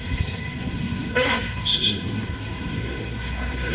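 A motor vehicle engine running in street traffic, with a vehicle horn giving one short toot about one and a half seconds in.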